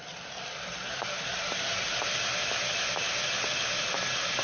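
Belt grinder running up to speed, a steady hissing whir that swells over the first second or so and then holds level, with a light tick repeating about twice a second.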